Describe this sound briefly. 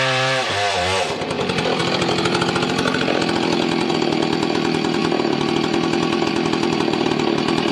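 Vintage Husqvarna two-stroke chainsaw cutting into a wooden stump.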